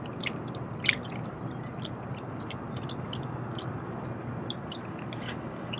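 Daiwa Luvias spinning reel wound slowly and steadily, a soft continuous whirr, with small irregular clicks and drips of water lapping among the shore rocks.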